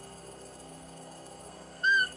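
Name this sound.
roe deer call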